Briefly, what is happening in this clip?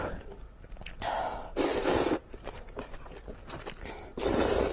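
A person slurping rice noodles from a bowl of soupy luosifen and chewing them, in several separate noisy slurps.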